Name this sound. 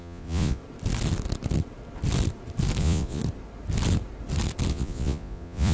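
scrubbing pad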